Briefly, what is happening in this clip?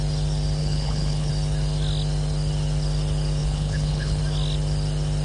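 Steady low electrical hum under a night chorus of insects.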